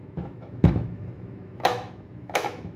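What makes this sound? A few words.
toy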